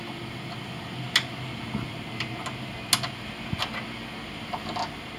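A few sharp, irregular metallic clicks as a socket wrench backs out the 13 mm bolt and the lower hood latch catch of a Jeep Wrangler JK is worked loose.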